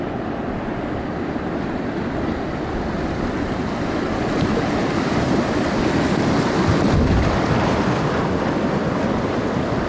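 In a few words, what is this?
river rapids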